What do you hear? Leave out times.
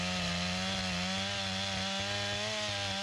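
Stihl MS 661 C-M two-stroke chainsaw running at full throttle, cutting into the trunk of a hard beech tree.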